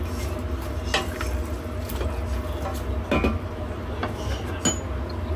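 Wooden spoon stirring meat and vegetables in a stainless steel pot, with a few scattered knocks against the pot, the loudest about halfway through, over a steady low hum.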